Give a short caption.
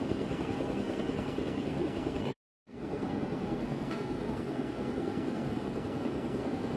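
A small engine running steadily, with a fine low pulsing throughout and a couple of faint clicks.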